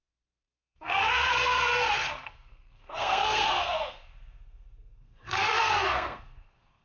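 Elephant trumpeting: three loud, brassy calls, each lasting about a second, with the pitch swelling up and falling away.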